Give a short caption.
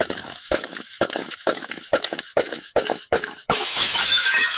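A large glass bottle full of Lego bricks tumbling down concrete steps.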